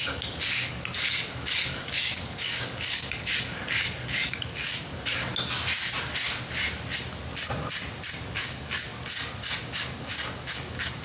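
Parker 64S double-edge safety razor with a Personna Prep blade cutting through two-day stubble on the first pass with the grain. It makes a quick run of short, crisp scratching strokes, about three or four a second.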